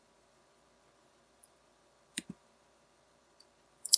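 Computer mouse button clicking: a quick double click about two and a half seconds in and another pair near the end, against near silence.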